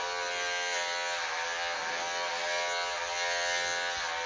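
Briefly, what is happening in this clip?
Wahl cordless pet clippers running steadily as they shear through a Persian cat's dense, cotton-woolly coat, the buzz dipping briefly in pitch several times.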